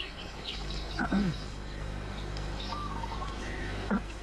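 Small birds chirping busily in quick high notes, broken twice by a brief loud sharp call, about a second in and again near the end.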